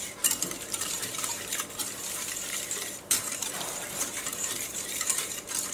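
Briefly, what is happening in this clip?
Wire whisk beating a yogurt and spice marinade in a ceramic bowl.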